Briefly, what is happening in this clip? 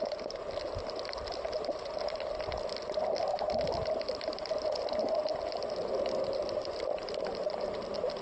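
Underwater reef ambience picked up by a camera in its housing.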